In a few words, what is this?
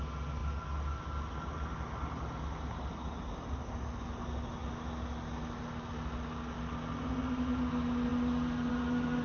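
jet engine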